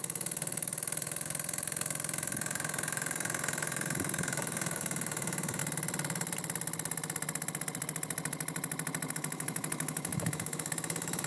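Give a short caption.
Small brass two-cylinder boxer model steam engine with a rotary disc valve running steadily on compressed air: a rapid, even run of exhaust beats with a strong hiss of escaping air.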